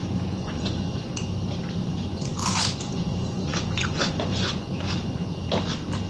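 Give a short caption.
Close-up chewing and biting sounds of someone eating rice and fried vegetables by hand, with soft clicks of fingers against a steel plate.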